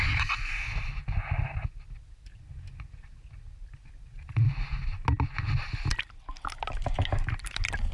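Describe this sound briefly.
Water sloshing and gurgling around a camera at and below the sea surface, over a low rumble, with scattered sharp clicks and knocks.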